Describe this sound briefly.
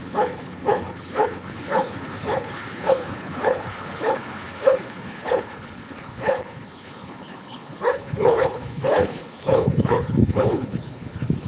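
A dog barking repeatedly.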